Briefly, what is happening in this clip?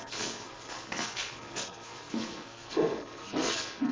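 Scattered soft clicks, knocks and rustles over a steady low hum.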